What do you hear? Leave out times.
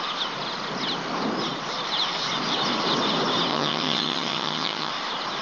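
Many small birds chirping at once in a steady, dense chorus.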